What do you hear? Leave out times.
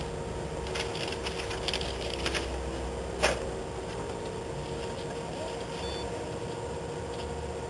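Thermal stencil machine.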